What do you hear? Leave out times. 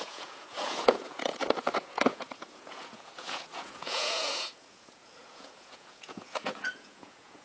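Snow shovel at work: an irregular run of short scrapes and scoops as the blade is pushed through snow and across paving.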